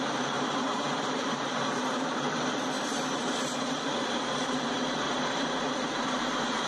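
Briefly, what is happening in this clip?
Freight train of covered hopper cars rolling past, its steel wheels on the rail making a steady, unbroken noise.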